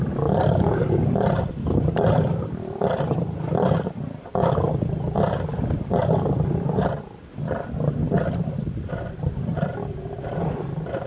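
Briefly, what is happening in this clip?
A pride of lions growling as they feed together on a buffalo carcass.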